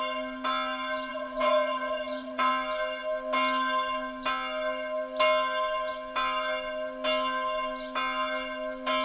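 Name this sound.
church bell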